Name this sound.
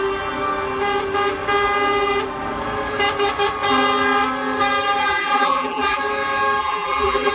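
air horn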